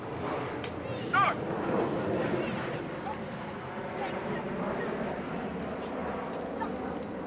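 People's voices calling out over a steady hiss, with a sharp click about half a second in and a brief, loud, rising high-pitched call just after it.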